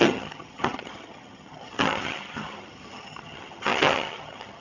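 A series of about five sharp knocks or bangs at uneven intervals, each dying away quickly.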